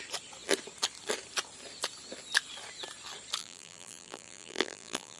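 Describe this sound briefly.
Mouth sounds of someone chewing a piece of pumpkin.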